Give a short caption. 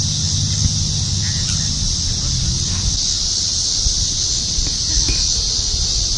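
Steady, high-pitched insect chorus in the summer grass, with a low rumble underneath and a few faint knocks.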